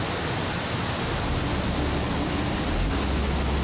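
Steady outdoor background noise: an even hiss with a low rumble that grows louder about one and a half seconds in.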